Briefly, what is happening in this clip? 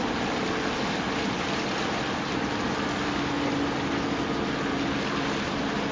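Steady hum of motorboat engines out on the water, mixed with wind on the microphone and the wash of the sea.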